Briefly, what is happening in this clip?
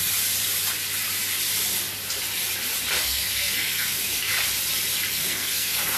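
Kitchen tap running into a sink while something is rinsed under the stream.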